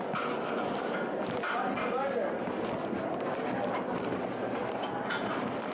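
Indistinct voices, with no clear words, over a steady background hiss, and a few faint clicks or knocks.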